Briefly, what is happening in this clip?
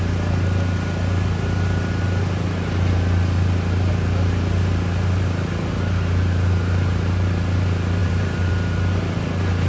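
Heavy diesel engine running steadily under load with a deep, even drone.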